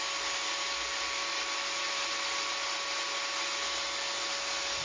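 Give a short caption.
Pumpkin J-G9612 4-inch 650 W angle grinder running free with no disc fitted: a steady whine of motor and cooling fan at no-load speed.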